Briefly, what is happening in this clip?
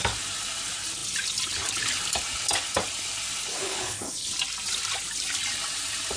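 Kitchen tap running steadily into a stainless steel bowl in a steel sink while pieces of dried herring (migaki nishin) are rinsed and rubbed by hand to wash off the rice bran, water splashing. A few sharp knocks and clinks come through now and then.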